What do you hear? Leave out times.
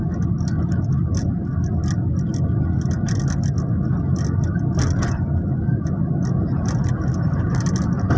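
Steady low engine and road rumble heard from inside a moving car's cabin, with scattered light clicks and rattles.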